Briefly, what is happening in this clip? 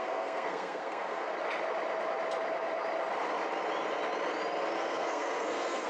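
Inside a MAN NG 313 articulated diesel bus: steady engine and running noise under a held drone.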